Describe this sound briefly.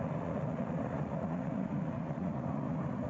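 Petrol-engined inflator fan running steadily while a hot air balloon envelope is filled and stood up.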